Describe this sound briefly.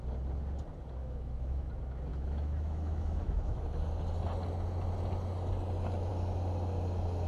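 Heavy diesel engines of dump trucks and a bulldozer running, a deep steady drone that breaks up and shifts in load a few times.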